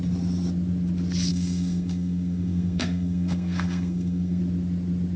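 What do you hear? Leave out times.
Pencil scratching on paper along a ruler as lines are drawn: a few short strokes.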